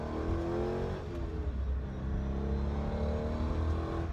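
Car engine heard from inside the cabin while accelerating, over a steady low rumble. Its pitch climbs, dips about a second in, and climbs again.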